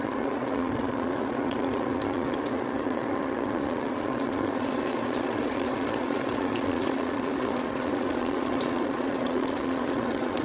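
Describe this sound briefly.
Induction cooktop running with a steady hum under a pan of hot oil; as marinated chicken drumsticks are laid into the oil, it starts crackling and spitting.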